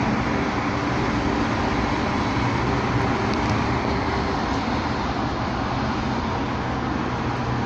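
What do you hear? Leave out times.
Rotopress garbage truck running steadily while stationary, a continuous low engine hum with even mechanical noise over it.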